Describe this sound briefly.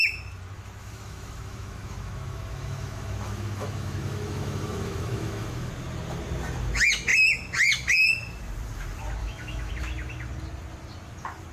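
Piping crow (Sulawesi crow) calling in short, upward-sliding, piping notes.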